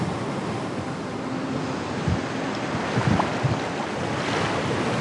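Small waves breaking and washing up a dark sand-and-pebble beach: a steady surf hiss that swells near the end. A few low thumps of wind on the microphone come midway.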